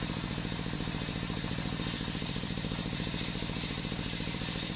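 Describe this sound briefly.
Stationary engine running steadily, driving a belt-driven table circular saw that rips a coconut-wood log lengthwise.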